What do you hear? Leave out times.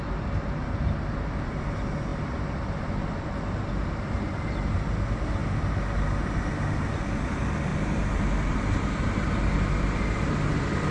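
Renfe Civia class 465 electric multiple unit approaching and pulling into the platform.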